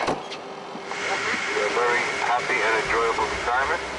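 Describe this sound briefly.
Concorde's jet engines running as the airliner taxis: a steady whine over a hiss.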